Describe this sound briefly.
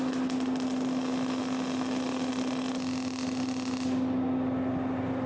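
MIG welding arc from an ESAB Migmaster 250 crackling and hissing as a bead is run on a steel chain hook.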